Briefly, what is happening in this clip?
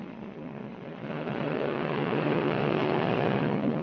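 A car engine passing by.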